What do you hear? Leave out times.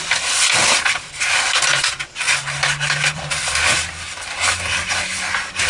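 Stiff, springy recycled coffee-cup paper rustling and crackling irregularly as book pages are folded and tucked in by hand.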